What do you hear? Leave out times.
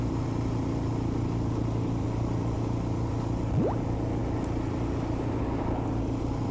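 Suzuki DR-Z dual-sport motorcycle's single-cylinder four-stroke engine running steadily at an even cruising speed, heard from on the bike.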